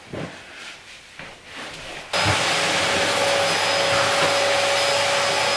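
A vacuum cleaner starts abruptly a little over two seconds in and runs steadily, an even rushing noise with a steady whine and a low hum. Before it there are only a few faint knocks.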